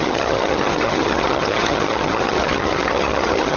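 Steady rushing of a creek together with a wok of fish soup at a rolling boil over a wood fire, with a few faint pops.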